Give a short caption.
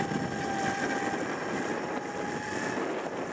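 Off-road 4x4's engine running under load as it crawls over rough muddy ground.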